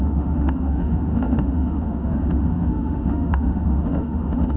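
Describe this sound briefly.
Steady low rumble of wind and road vibration on a bicycle-mounted camera as the bike rolls along a tarmac street, with scattered sharp clicks and rattles.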